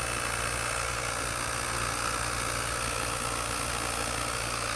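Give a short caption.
Weiti portable cordless tire inflator's small compressor running steadily, pumping air into a deflated motorcycle rear tyre set to stop at 33 PSI, with the pressure climbing past 15 PSI.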